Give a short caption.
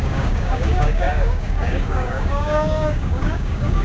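Steady low rumble of a moving passenger train heard from inside the carriage, with passengers' voices chatting over it.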